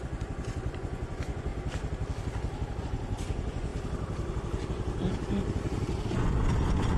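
Motorcycle engine running at idle with a steady low, fast putter, growing louder about six and a half seconds in as the bike is revved and pulls away.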